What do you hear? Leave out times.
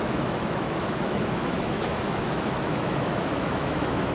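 Steady rushing of a big, fast-flowing river.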